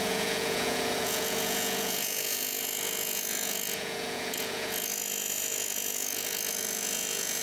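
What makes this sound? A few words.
bench grinder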